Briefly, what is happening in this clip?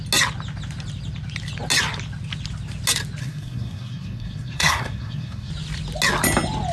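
Chickens clucking now and then over a steady low hum.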